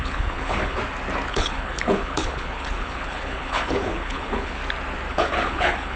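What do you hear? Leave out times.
Eating sounds: noodles being chewed, with scattered clicks of a fork against the plate.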